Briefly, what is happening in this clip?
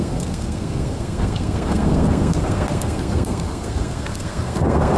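Steady rain with rolling thunder. The thunder swells several times.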